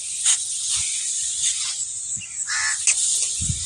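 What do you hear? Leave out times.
Rice plants rustling and crackling as a dog pushes through them, over a steady high hiss.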